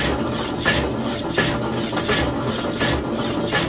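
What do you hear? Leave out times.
Peerless power hacksaw with a 14 TPI blade cutting dry through a 1¼-inch ductile iron round, the blade rasping through the metal on each stroke in a steady, even rhythm.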